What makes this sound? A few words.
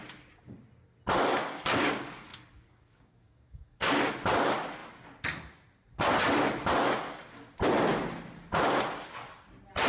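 gunshot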